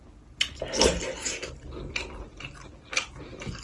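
Close-up sounds of eating rice and curry by hand: wet chewing in separate bursts, the loudest about a second in.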